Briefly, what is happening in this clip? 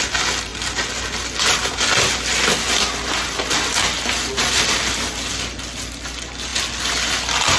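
Clear plastic packaging bag crinkling and rustling as it is handled and pulled open.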